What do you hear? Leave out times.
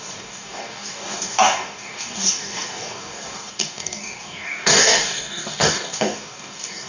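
Wooden pestle striking garlic cloves in a clay mortar to loosen their skins for peeling, a few sharp knocks spaced irregularly. Between the knocks, papery garlic skins crackle as cloves are peeled by hand.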